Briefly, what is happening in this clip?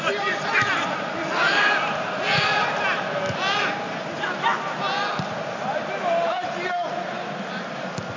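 Football players shouting and calling to one another on the pitch, with occasional thuds of the ball being kicked, in an empty stadium with no crowd noise.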